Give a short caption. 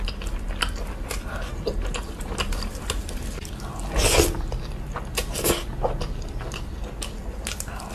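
Close-miked chewing and wet mouth smacks of someone eating mutton curry and rice by hand, with irregular short clicks, the loudest a few scattered smacks.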